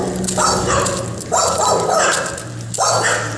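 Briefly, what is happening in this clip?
Dog barking over and over, in short barks that come in irregular runs.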